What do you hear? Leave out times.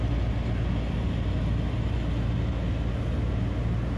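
Steady low rumble of road traffic, with a faint low hum underneath.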